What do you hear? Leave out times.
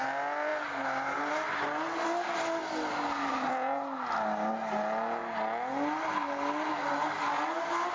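A drift car's engine is held high in the revs while the car slides.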